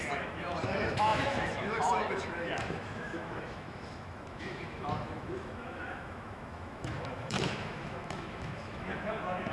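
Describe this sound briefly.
Roundnet (Spikeball) ball being hit during a rally.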